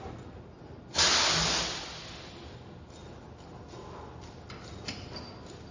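A sharp burst of compressed air hissing from the band saw's pneumatic clamp cylinder and its air line about a second in, fading over about a second. Several light metal clicks and knocks follow.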